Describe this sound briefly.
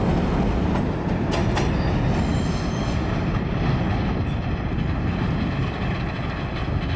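New York City subway train sounding a two-tone horn in about four short blasts.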